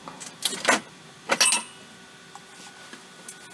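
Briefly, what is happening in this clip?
Sporadic small clicks, taps and rustles of hands handling a plastic super glue bottle, wires and thin foil, with a faint steady hum underneath.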